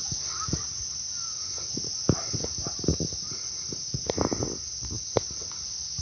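A steady high-pitched insect chorus, with irregular low knocks and thumps from the handheld phone being moved about, and a few faint short chirps.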